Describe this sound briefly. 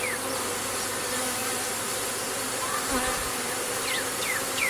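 A honeybee swarm buzzing steadily as the bees fly about and move into a swarm trap box.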